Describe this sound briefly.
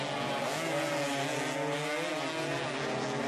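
Several small 115 cc racing motorcycles at full throttle, their engines revving up and down and overlapping one another as they pass.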